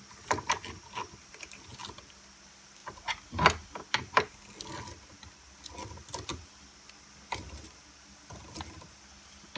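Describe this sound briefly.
Adjustable wrench being set and fitted onto the flare nut of an air conditioner's copper refrigerant pipe: irregular metallic clicks and knocks.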